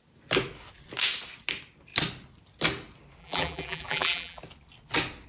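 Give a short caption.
Pink slime being pressed, poked and stretched by hand.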